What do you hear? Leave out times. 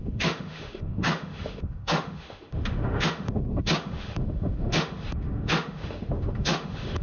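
224 Valkyrie bolt-action rifle firing a 10-shot load ladder.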